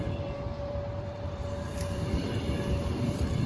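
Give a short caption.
Train running at a station: a steady low rumble with a constant high hum over it.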